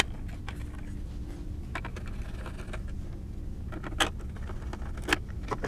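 A few scattered light clicks and taps of plastic as the opened camera head of an Elmo P30S visual presenter and its housing parts are handled, the sharpest right at the start.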